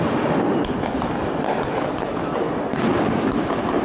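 Fireworks display: aerial shells bursting and crackling, a string of sharp bangs at irregular intervals over a constant noisy din.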